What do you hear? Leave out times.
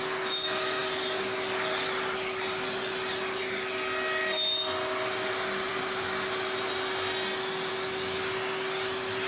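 Vacuum hose running steadily, held right at the bit of a CNC router that is engraving wood, with a steady hum from the running spindle.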